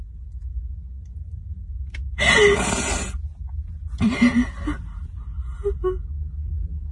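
A woman crying: two loud, breathy sobs about two and a half and four and a half seconds in, then a faint whimper.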